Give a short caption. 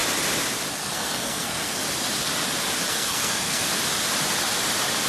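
A creek running over rocks.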